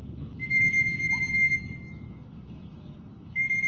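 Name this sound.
whistle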